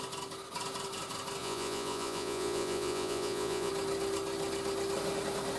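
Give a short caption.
Ford Model T four-cylinder side-valve engine running, first at a slow uneven clatter.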